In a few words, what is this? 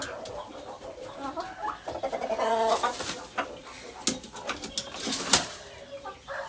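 jungle fowl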